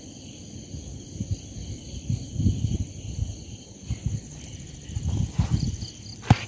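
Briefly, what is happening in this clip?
A chorus of night insects chirping: steady high trills with a pulsing chirp.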